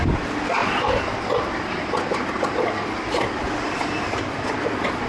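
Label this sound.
kitchen sounds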